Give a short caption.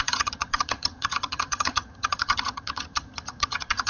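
Continuous fast typing on a Drop ALT mechanical keyboard with tactile Cherry MX Brown switches in an aluminium case: a dense patter of key clacks.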